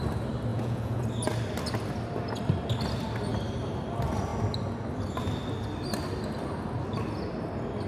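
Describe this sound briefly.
Badminton rally in a large, echoing indoor hall: sharp racket hits on the shuttlecock and footfalls on the wooden court, with short high squeaks scattered through.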